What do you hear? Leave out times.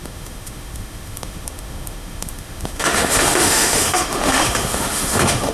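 A canvas bell tent being pitched: heavy canvas rustling and being hauled.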